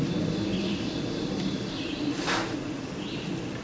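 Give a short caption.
Outdoor ambience.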